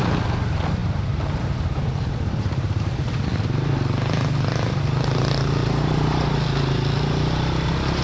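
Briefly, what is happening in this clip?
Small Honda motorcycle engine running steadily under way on a dirt track, its note shifting slightly with the throttle, over a constant rushing noise.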